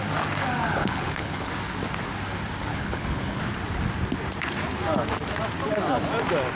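Metal pétanque boules striking the gravel court and clacking against one another: a few sharp clicks, clustered about four seconds in.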